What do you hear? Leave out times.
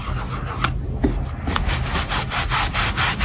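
A cloth rubbing dye over the coated leather of an Apple iPhone 12 leather case. It starts as a soft, faint rubbing.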